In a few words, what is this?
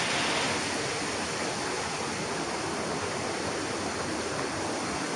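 waterfall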